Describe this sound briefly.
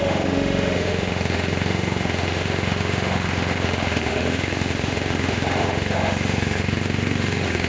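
Engine of a Vigorun VTC550-90 remote-control tracked lawn mower running steadily under load as it cuts through long, rough grass.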